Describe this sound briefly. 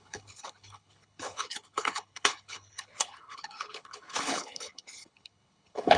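Hands opening a small cardboard product carton and taking out a serum bottle: irregular scrapes, rustles and clicks of the carton flaps.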